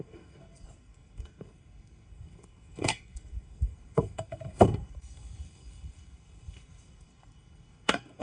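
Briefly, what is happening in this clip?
Irregular knocks, taps and clatters of objects being handled.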